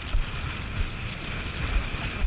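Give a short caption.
Windsurf board sailing over choppy water: a faint, muffled rush of wind and water, picked up by a small sealed action camera on the boom, with a few low knocks as the board hits the chop.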